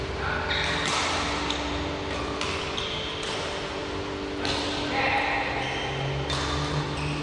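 Badminton rally echoing in a large sports hall: several sharp racket hits on the shuttlecock a second or two apart, with short high squeaks of shoes on the court floor, over a steady background hum.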